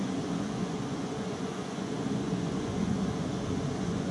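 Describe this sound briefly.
Shinkansen train standing at a station platform, its onboard equipment and air conditioning giving a steady hum with several held tones.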